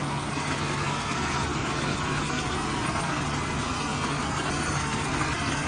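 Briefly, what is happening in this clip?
Concrete mixer truck's diesel engine running steadily to turn the drum while wet concrete slides down the discharge chute into the form, a constant even rush of noise over a low engine hum.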